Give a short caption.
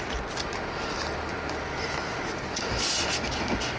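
Handling of die-cut cardstock pieces on a desk over a faint steady hiss.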